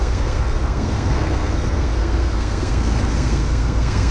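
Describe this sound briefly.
A SsangYong Actyon Sport ute driving over river gravel and into shallow water: a loud, steady rumble of wind buffeting the microphone and tyres on stones.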